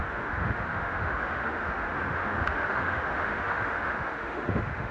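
A vehicle driving through a flooded street, a steady rush of water spray and splashing from its tyres, with wind buffeting the microphone in low, irregular thumps.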